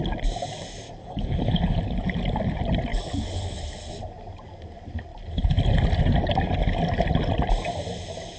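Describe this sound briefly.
Scuba diver breathing through a regulator underwater.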